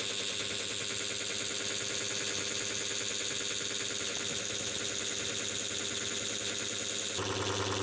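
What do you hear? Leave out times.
Steady electrical hum with a high hiss and several fixed tones.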